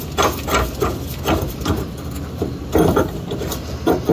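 Irregular metal clicks and clinks of hand tools, several in close pairs, as a Pitman arm puller is fitted and worked onto a truck's steering Pitman arm.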